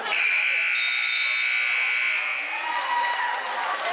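Gym scoreboard buzzer sounding one long, steady, loud blast of a bit over two seconds that starts and stops abruptly, signalling that time has run out on the wrestling bout. Crowd voices carry on around it.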